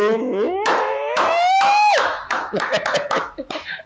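A man's voice holding one long, drawn-out vocal sound that rises steadily in pitch for about two seconds, then breaks into short, rapid bursts of laughter.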